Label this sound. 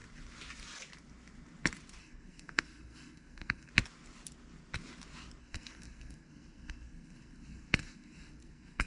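dental handpiece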